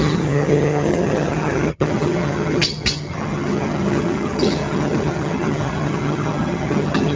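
Commercial gas wok burner running with a steady low rush of kitchen noise, broken by an instant cut about two seconds in. A few sharp metal clinks of a wok and utensils, the clearest just after three seconds in.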